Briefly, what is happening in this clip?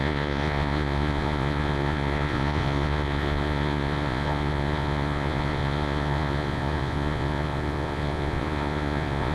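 Small motorbike engine running steadily while riding through traffic, with a constant low hum, road noise and other vehicles around.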